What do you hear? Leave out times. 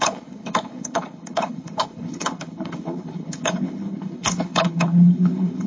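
Adjustable wrench clicking and clinking on the top cap of a RockShox Duke-C suspension fork as the cap is tightened down: many small, light metal taps in quick, irregular succession.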